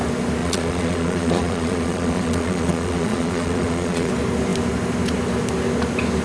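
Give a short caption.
A steady mechanical hum, like a fan or appliance motor running, with a few light clicks and taps over it.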